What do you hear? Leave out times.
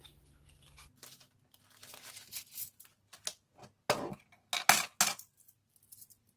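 Coins being handled and dropped into a small savings box: soft rustling first.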